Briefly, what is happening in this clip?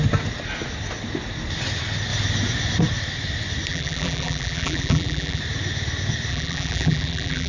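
Wooden poles knocking as they are picked up, set down and shifted on a dirt floor.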